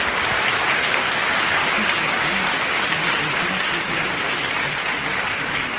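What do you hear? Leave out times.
Audience applauding steadily.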